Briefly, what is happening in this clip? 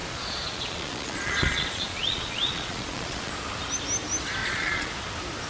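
Wild birds calling.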